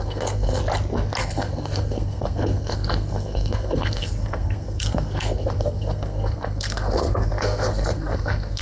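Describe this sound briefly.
Close-up mouth sounds of a person chewing mouthfuls of mutton dum biryani eaten by hand: wet chewing with many short smacking clicks throughout.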